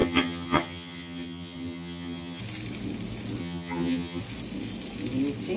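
Steady frying sizzle from a pan of potato-and-pea filling on the stove. A metal spatula clinks sharply against the pan a few times in the first second, and again around four seconds in.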